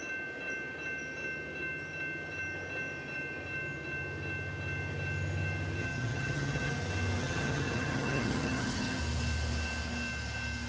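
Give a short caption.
Level-crossing warning bells ringing in a steady, pulsing rhythm as a GO Transit commuter train passes.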